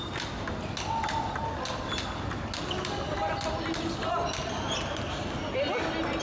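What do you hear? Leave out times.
Table tennis balls being struck by paddles and bouncing on tables.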